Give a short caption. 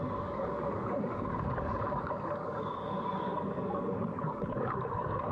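Steady rushing, bubbling noise of air streaming into water from free-flowing air hoses, under a faint constant hum.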